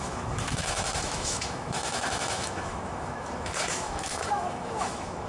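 Airsoft guns firing: two rapid full-auto bursts of about a second each, then two louder single shots in quick succession and a few fainter ones.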